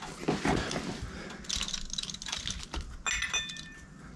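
Light clicks and clinks of a screwdriver and small metal parts against a Yamaha RZ350's carburetors as the main jets are being swapped. About three seconds in, one metallic clink rings briefly.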